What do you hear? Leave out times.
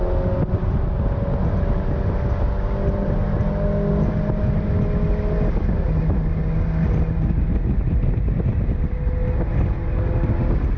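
Mazda MX-5 NA's stock 1.6-litre four-cylinder engine with a BBK cat-back exhaust, pulling at speed, heard from inside the open-top cockpit with wind noise.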